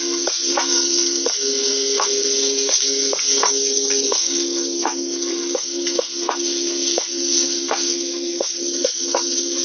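Stir-fried pasta and spinach sizzling in a hot cast iron skillet as a wooden spatula turns it. The spatula knocks against the pan in sharp clicks roughly every three-quarters of a second, over a steady low hum.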